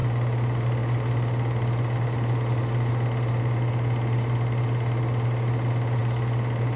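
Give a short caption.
8mm film projector running: a steady mechanical whir over a strong low hum.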